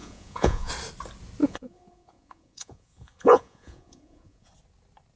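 A dog barks once, short and loud, a little past halfway. Before the bark there is a thump and about a second of rustling.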